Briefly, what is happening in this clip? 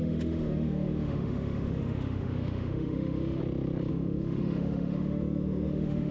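Enduro motorcycle engine running under way on a dirt track, its pitch rising and falling as the throttle opens and closes.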